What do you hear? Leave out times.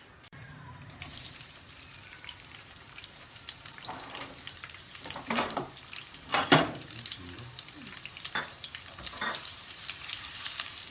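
Sliced onions sizzling as they fry in hot oil in a non-stick pan, stirred with a wooden spoon that scrapes and knocks against the pan.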